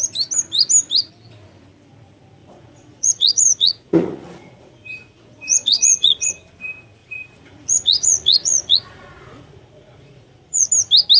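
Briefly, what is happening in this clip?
Cinereous tit (gelatik batu) singing.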